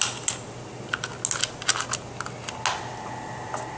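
Hard plastic clicks and taps as the receiver box cover on the Traxxas Slash chassis is pressed and fitted into place by hand. About a dozen sharp clicks, the loudest near the start and about three seconds in.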